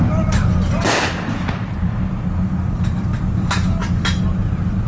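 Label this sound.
explosion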